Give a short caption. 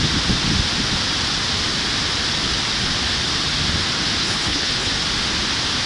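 Steady rushing of river water pouring over a low concrete weir into whitewater below.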